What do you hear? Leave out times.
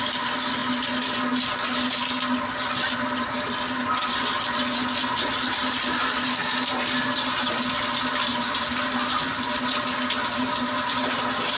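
Water running from a garden hose and splashing onto a concrete pig-pen floor in a steady rush.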